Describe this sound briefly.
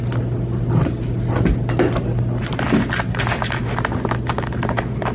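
Dogs gnawing and crunching on chew treats: irregular clicks and crunches over a steady low hum.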